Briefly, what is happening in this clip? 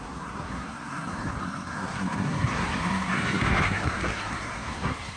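CH-7 Kompress two-seat light helicopter running on the ground, its Rotax 914-based engine holding a steady tone under the rapid beat of the turning rotor blades.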